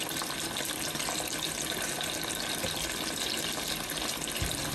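Mackerel pieces frying in shallow oil in a non-stick frying pan: a steady sizzle with fine crackles.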